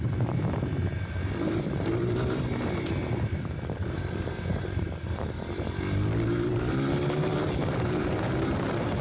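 Honda motocross dirt bike engine running under way, its revs rising and falling with the throttle: easing off about three and a half to four and a half seconds in, then climbing again about five and a half seconds in. A couple of sharp clicks sound about one and a half and two and a half seconds in.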